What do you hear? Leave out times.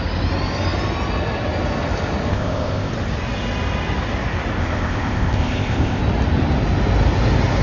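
Double-decker buses and other road traffic passing.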